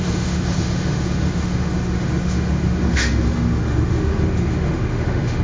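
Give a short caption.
SA134 diesel railbus heard from inside the passenger compartment, its engine running steadily at low speed as the railcar creeps along.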